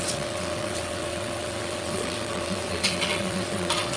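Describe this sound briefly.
Pot of vegetable khichdi bubbling at a boil.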